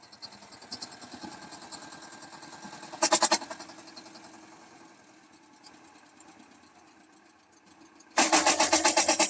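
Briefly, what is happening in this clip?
Sardar single-cylinder diesel engine on a concrete mixer being hand-started, with a fast, even clatter and two louder bursts.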